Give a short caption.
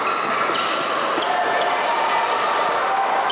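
Sounds of a basketball game in a gym: a ball bouncing on the court amid steady crowd chatter, with short high squeaks now and then.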